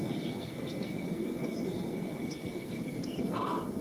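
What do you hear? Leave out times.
Outdoor ambience with faint short bird chirps throughout, over a steady low hum.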